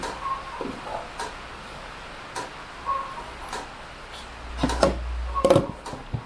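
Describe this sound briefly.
Plastic supplement tub and scoop being handled.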